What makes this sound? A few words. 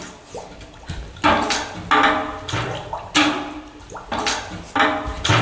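ensemble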